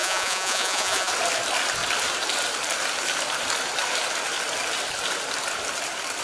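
A large crowd of schoolchildren applauding steadily in an auditorium, a dense patter of many hands clapping with children's voices mixed in.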